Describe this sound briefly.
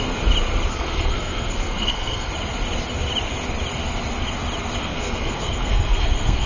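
Night insects, most likely crickets, chirping in quick repeated pulses, over a steady low rumble.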